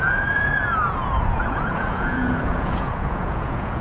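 Emergency vehicle siren wailing: its pitch holds high, slides down, then warbles quickly about two seconds in before fading out. A steady low rumble runs underneath.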